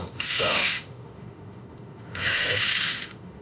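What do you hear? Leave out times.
Small motor and plastic gearbox of an opened robotic toy fish running with a high whirring rattle.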